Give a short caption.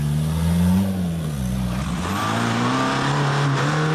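A tuned 1.9 TDI turbodiesel engine in an off-road 4x4 revving up and down again and again under hard throttle.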